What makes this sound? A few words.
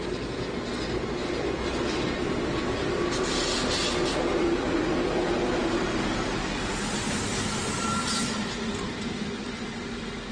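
freight train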